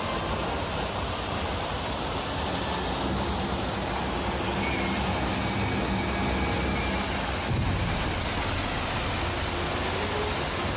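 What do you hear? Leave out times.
Small waterfall splashing down a rock face into a pool, a steady rush of water that grows gradually louder.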